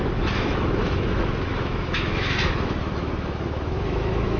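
Motor scooter rolling across the slatted steel deck of a suspension bridge: a steady, rapid rattling clatter from the tyres running over the steel slats, mixed with the running engine. Two brief hissing rushes come about half a second and two seconds in.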